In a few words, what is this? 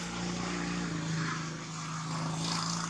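engine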